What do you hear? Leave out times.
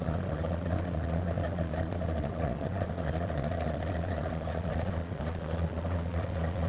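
1967 Pontiac GTO's V8 running at low speed with a steady, deep exhaust note as the car idles and rolls away slowly.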